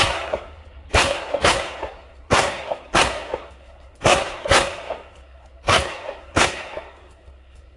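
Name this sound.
gunshot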